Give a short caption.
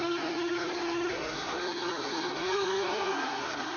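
Pulling-tractor engine at high revs during a pull.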